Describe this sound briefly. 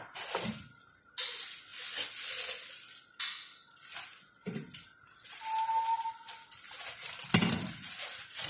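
Food-preparation handling noise: plastic gloves and a plastic bag rustling and crinkling, with occasional clinks of dishes, coming in irregular bursts with short pauses between them.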